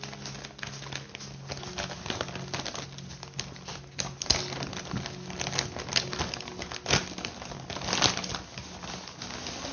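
Plastic packaging crinkling and tearing as a parcel is unwrapped by hand, in irregular crackles and rustles.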